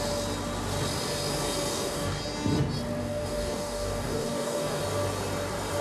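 Helix 80S wood shaving machine running: a steady motor hum under a loud hiss of wood being cut into shavings, the hiss dropping away briefly about two seconds in.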